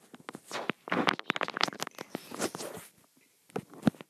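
Handling noise from a handheld camera being moved about: rustling and scraping against the microphone, then a single sharp knock about four seconds in.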